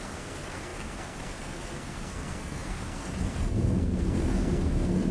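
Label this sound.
thunderstorm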